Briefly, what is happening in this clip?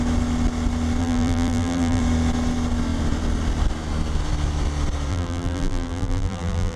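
BMW R 1250 GS HP's boxer-twin engine running under way, heard from the bike itself, over wind noise.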